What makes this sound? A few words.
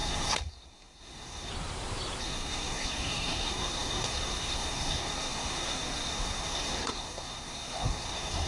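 golf club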